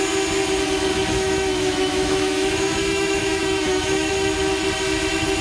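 Multirotor drone's propellers humming steadily: two close, slightly wavering tones with higher overtones, over a low rumble.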